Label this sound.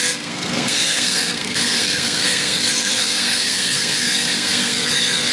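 hammer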